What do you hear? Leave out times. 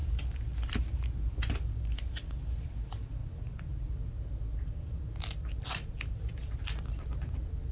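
Plastic comic-book sleeves crinkling and a hard plastic graded-comic case clicking as the comics are handled, in scattered short crackles over a low steady hum.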